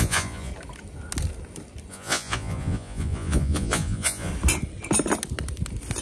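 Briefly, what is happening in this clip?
Wood campfire crackling.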